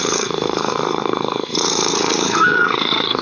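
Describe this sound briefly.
Domestic cat purring in a steady, evenly pulsing rumble.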